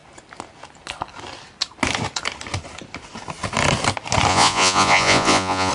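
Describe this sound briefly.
Crunchy popcorn-studded tortilla chips being chewed, mixed with a snack bag crinkling as a hand reaches into it. The crackling comes in two long spells.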